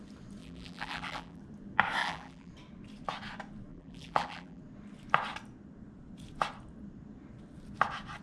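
Kitchen knife slicing through cooked sausage and tapping down on a plastic cutting board, one cut about every second.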